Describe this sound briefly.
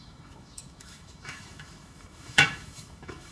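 Wet hands kneading a lentil-and-bulgur köfte mixture in a steel pan: a faint, soft squishing and rustling, with two brief clicks against the pan.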